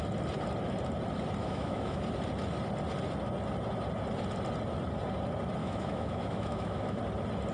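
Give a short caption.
Steady engine and road noise of a car driving along a highway, heard from inside the cabin, an even low rumble with a faint steady whine.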